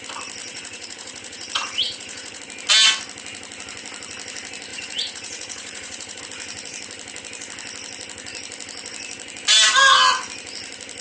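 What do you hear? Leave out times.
Peahen (female Indian peafowl) calling.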